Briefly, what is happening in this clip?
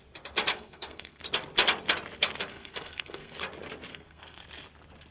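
Footsteps crunching on gravel and scuffing as people move about, in an irregular run of short crackly steps and scrapes.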